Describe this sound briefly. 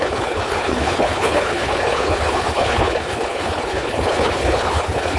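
Mumbai suburban local electric train heard from inside the carriage while running at speed: a steady rumble of wheels on the rails with a few sharp clacks from the track.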